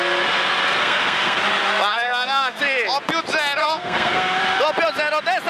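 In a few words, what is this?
car engine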